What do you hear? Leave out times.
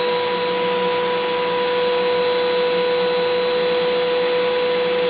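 A woodshop machine's electric motor running with a steady whine.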